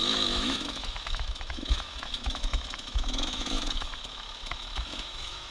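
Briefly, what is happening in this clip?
A competition vehicle's engine run hard, its pitch climbing and dropping again and again as it goes through the gears, with scattered clatter and knocks.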